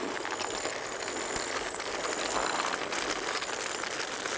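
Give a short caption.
Garden-railway model Ruston Hornsby locomotive running along its track with a train of skip wagons, its running noise growing louder as it approaches.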